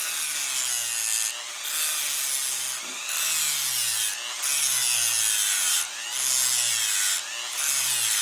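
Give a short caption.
Handheld rotary tool with a small cut-off disc cutting into a laptop fan's frame.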